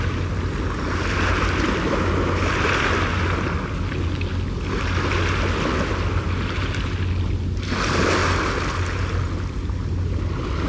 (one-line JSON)
{"title": "Staten Island", "date": "2012-01-09 16:37:00", "description": "waves and boats. parabolic microphone", "latitude": "40.64", "longitude": "-74.17", "altitude": "2", "timezone": "America/New_York"}